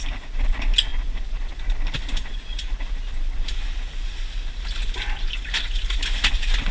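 Rustling of clothing and scattered clicks and knocks from people handling gear in an ice-fishing shelter while a line is hauled up by hand through the hole, over a steady low hum. The sounds grow busier near the end, then cut off suddenly.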